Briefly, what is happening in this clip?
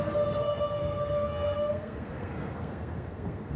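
Hyundai Rotem HRCS2 electric trainset running past close by, a steady rumble and rattle of wheels on rail.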